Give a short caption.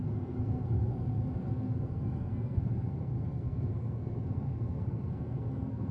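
On-board sound of a 2010 NABI 40-foot transit bus's Cummins ISL9 diesel engine and ZF Ecomat automatic transmission running: a steady low rumble with faint whines that slowly rise and fall in pitch.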